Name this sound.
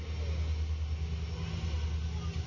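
train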